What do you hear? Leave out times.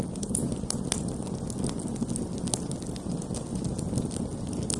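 Open wood campfire burning: a steady low rush of flames with frequent small, sharp crackles and pops scattered through it.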